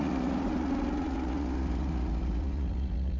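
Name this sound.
SUV engine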